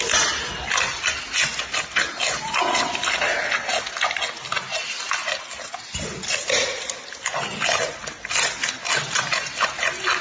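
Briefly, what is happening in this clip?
Giant panda eating a raw carrot: steady crunching and chomping.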